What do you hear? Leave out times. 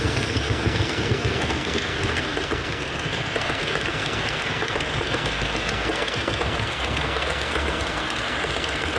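Model trains running past on the layout track.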